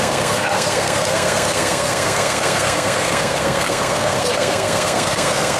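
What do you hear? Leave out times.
Sea water splashing and sloshing around a swimmer and a tuna at the side of a wooden fishing raft, over the steady hum of a running boat engine.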